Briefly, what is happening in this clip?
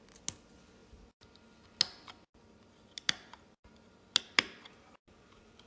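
Plastic Lego bricks clicking as they are snapped together and handled on a table: scattered sharp clicks at irregular intervals.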